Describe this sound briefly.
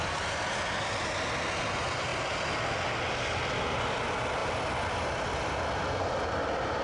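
Airbus A320 jet engines at takeoff power during the takeoff roll: a loud, steady roar.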